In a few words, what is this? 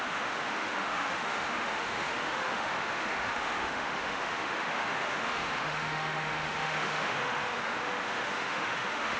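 ambient noise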